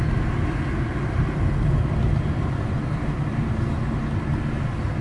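Steady low rumble of a car driving on city streets, engine and tyre noise.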